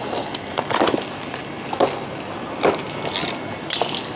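Three sharp knocks roughly a second apart, the first the loudest, over a faint background crackle.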